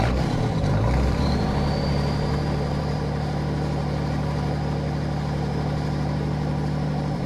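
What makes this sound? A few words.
diesel engine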